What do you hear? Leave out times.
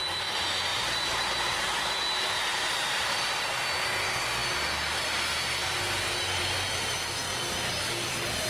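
Jet engines of a Boeing 747 running loud for takeoff: a steady rushing jet blast with a thin high whine over it.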